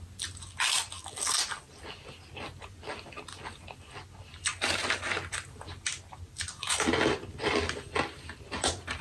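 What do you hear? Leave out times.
Close-miked eating: a person chewing and biting into chili cheese hot dogs, with irregular crisp crunches.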